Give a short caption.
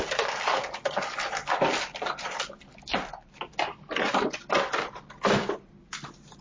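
Panini Optic football card pack wrappers crinkling and tearing as packs are ripped open by hand, with the cards handled and stacked, an irregular crackle throughout.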